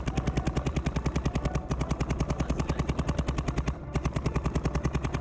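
Paintball marker firing in rapid, even strings of about a dozen shots a second, with brief breaks about one and a half and three and a half seconds in.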